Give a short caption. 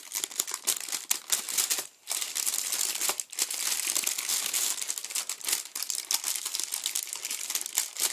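Paper crinkling and crackling close to the microphone as it is pulled and peeled off a sticky homemade gummy sweet. It runs almost without a break.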